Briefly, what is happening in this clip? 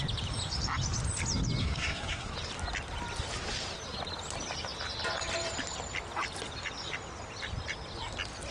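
Mallard ducklings peeping: many short, high-pitched calls, some in quick trilled runs, scattered throughout.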